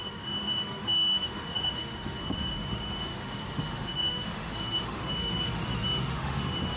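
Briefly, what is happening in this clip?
A dump truck's engine runs steadily while asphalt is unloaded.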